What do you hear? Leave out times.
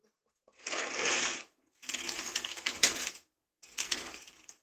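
Heavyweight combat robot driven in short jerks on a concrete floor.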